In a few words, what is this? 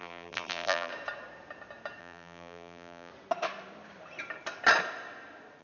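barbell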